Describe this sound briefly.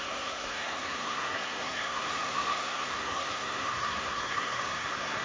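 Heat gun blowing steadily, warming a WoodUbend moulding so that it becomes flexible; an even hiss with a faint high whine.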